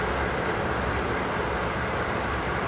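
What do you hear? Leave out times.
DD51 diesel-hydraulic locomotive's twin V12 diesel engines idling with a steady, loud rumble at the head of a container freight train.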